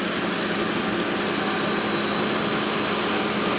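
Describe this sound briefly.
New Holland combine harvester running steadily while harvesting, its engine and threshing machinery making a constant drone with a steady low hum.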